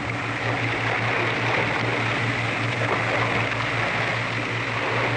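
Boat engine running steadily: a low, even drone over a steady hiss.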